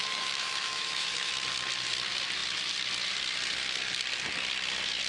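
Piston engines of light propeller aircraft flying past overhead, a steady engine sound under a dense hiss.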